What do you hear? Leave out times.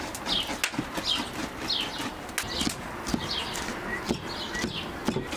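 Two large kitchen knives chopping onion and peppers on a wooden cutting board.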